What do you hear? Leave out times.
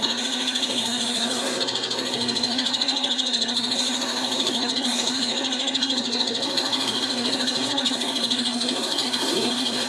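Wood lathe running with sandpaper held against a spinning spalted pecan bottle stopper blank: a steady sanding hiss over the lathe's motor hum.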